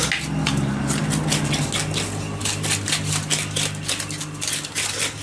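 Fish being scaled by hand with knives: quick, irregular scraping and clicking strokes of the blades against the fish, over a steady low hum.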